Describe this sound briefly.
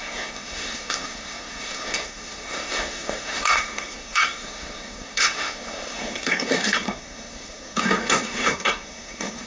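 Irregular clinks, clicks and knocks of small metal and glass parts being handled and set down on a wooden box top as a lamp, mirror and lens are adjusted.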